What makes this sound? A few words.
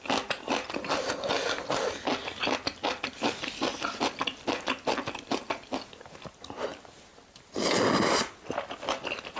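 eating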